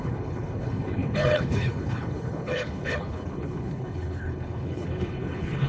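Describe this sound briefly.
Steady low rumble of a bus travelling on the road, heard from inside.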